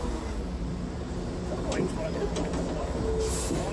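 Diesel engine of a ready-mix concrete truck running with a steady low rumble as the truck moves into position. Faint voices and a brief hiss are heard about three and a half seconds in.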